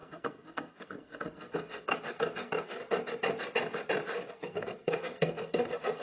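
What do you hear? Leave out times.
A steel blade scraping old white coating off a wooden tray in many quick strokes.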